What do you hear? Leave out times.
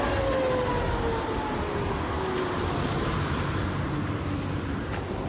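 A train that has just gone past the platform, moving away.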